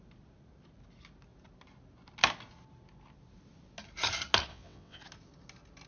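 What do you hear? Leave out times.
Hard plastic and circuit-board handling noises from a disassembled CD player.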